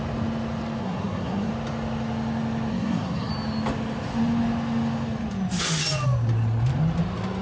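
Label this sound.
garbage truck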